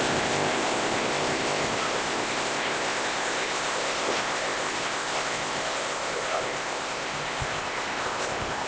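Sea surf breaking and washing over rocks, a steady hiss of water.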